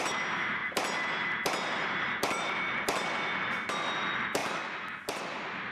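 A rapid string of about eight handgun shots, roughly one every three-quarters of a second, each followed by the ringing clang of a round steel plate target being hit. The shots echo in a large indoor range hall.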